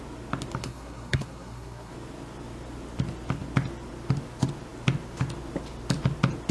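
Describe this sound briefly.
Calculator keys being tapped while adding up a column of figures.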